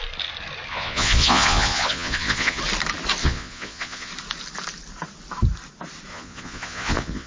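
Small bass splashing at the surface as it is reeled in and lifted from the water, with scattered clicks and rattles from the rod, reel and handling.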